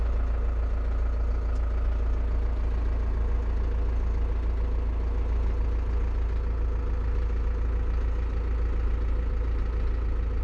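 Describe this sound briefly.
Zetor Forterra 150 HD tractor's four-cylinder diesel engine idling steadily, heard from inside the cab.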